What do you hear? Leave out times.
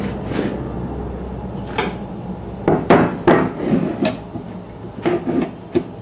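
Metal pieces being set down and shifted on a wooden workbench.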